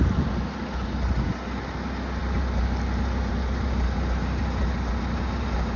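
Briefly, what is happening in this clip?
Allis-Chalmers Series IV farm tractor engine running steadily.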